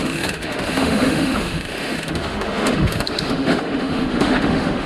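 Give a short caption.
Mountain bike riding over a dirt trail: tyre noise with scattered rattles and clicks from the bike.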